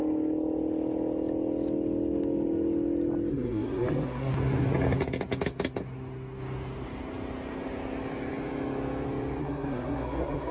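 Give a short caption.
Stage 4 tuned BMW M5 F10 twin-turbo V8 under hard acceleration.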